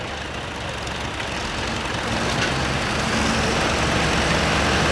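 Antique pulling tractor's engine idling steadily with a low hum, growing slightly louder, while it is hooked to the pulling sled.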